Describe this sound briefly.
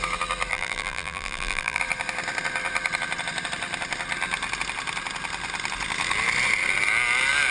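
Small engine of a motorized tandem bicycle running with a fast, steady buzz.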